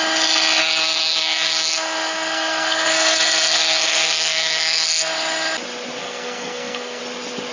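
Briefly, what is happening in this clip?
A few sharp taps and clicks.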